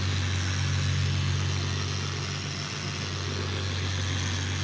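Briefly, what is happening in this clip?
Handheld orbital sander running steadily while wet-sanding a scratch out of a vanity countertop. Its low hum and hiss swell and dip as the pad is pressed and moved over the surface.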